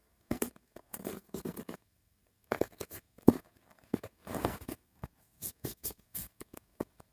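Irregular rustling, scraping and clicking of a doll's cardboard box with a plastic window being worked open by hand, with a sharp click about three seconds in.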